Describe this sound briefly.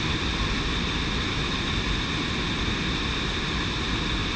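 Waterfall pouring into a plunge pool: a steady rush of falling water.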